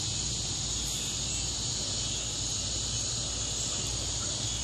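Steady, high-pitched chorus of insects, unbroken.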